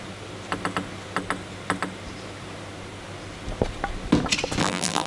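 Table tennis ball ticking lightly a few times as it is bounced before the serve, then a short rally of sharp clicks of the celluloid ball off bats and table, the loudest a little under a second into the rally. The point wins the game, and crowd noise begins to swell right at the end.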